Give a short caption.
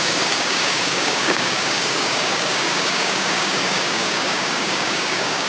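Steady outdoor hiss with a few brief, sharp clicks.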